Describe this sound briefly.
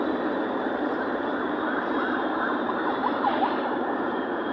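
Steady road and engine noise of a vehicle on the move.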